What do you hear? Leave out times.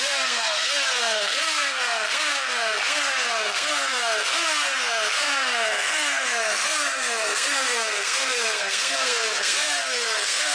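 Classic racing motorcycle engine being blipped over and over.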